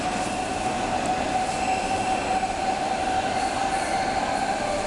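DB class 474 S-Bahn electric train standing at the platform, its onboard electrical equipment giving a steady whine over a continuous rumble. Just before the end the whine shifts to a lower tone, with a second higher tone joining it.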